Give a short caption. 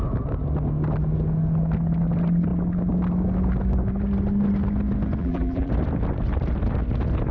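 Honda S2000 four-cylinder engine, fitted with an aftermarket header and single-exit exhaust, revving high around 7,000 rpm as the open roadster is driven flat out on track. Heavy wind buffets the microphone throughout.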